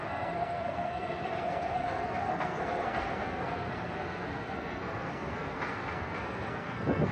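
Steady rumble of an underground metro station, with a faint steady whine over the first few seconds and a louder surge near the end.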